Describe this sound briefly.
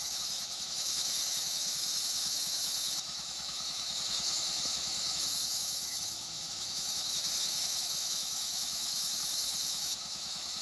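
Power saw cutting a wooden block into boards.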